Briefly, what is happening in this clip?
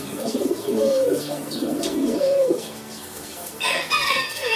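Several domestic pigeons cooing, their low warbling coos overlapping almost without pause.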